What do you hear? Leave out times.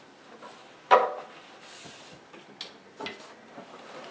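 Flat-pack particleboard shelf panels being handled.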